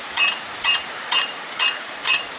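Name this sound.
sprinkler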